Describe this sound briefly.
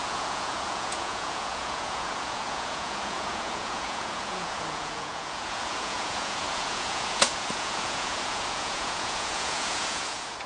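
Arrows shot from bows at foam 3D targets.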